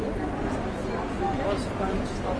Taking the 'outside' escalator which ascends the 6 floors of the Centre Pompidou, Paris.
Paris, France, 24 July 2010, 15:30